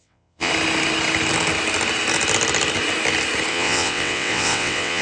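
Electric mixer switched on about half a second in and running steadily with a constant hum, whipping a sour-cream and kefir cream.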